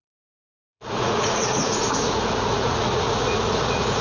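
Dead silence for about the first second, then the steady hum of a honeybee colony buzzing in unison over open frames of comb.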